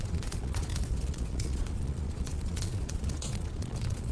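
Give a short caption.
Fire crackling: scattered, irregular pops and snaps over a steady low rumble.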